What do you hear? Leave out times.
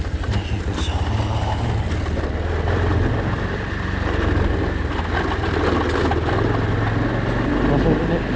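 Motorcycle engine running steadily at low revs while riding a rough, stony dirt track, with constant rattling and clatter from the bumpy surface.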